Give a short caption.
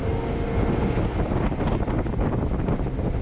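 Car engine revving up.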